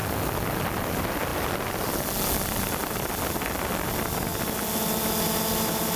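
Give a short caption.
DJI Phantom 2 quadcopter's motors and propellers whirring, picked up by the camera riding on the drone, with wind buffeting the microphone.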